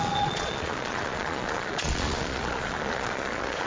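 Reverberant hall noise of a kendo tournament with a steady crowd wash. A held high tone cuts off within the first half second, and a single sharp thud, such as a foot stamp or shinai strike on the wooden floor, comes about two seconds in.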